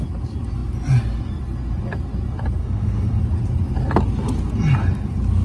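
A few short plastic clicks and rattles as the ignition coil connectors and coil boots on a Ford 5.4L V8 are unplugged and worked loose by hand, over a steady low rumble.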